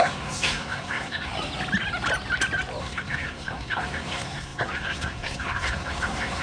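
A flock of hens with chicks clucking and cheeping, many short calls overlapping in a steady chatter.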